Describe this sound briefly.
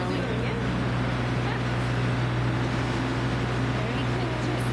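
A large motor running steadily with a low, even hum, over a constant hiss, with faint voices now and then.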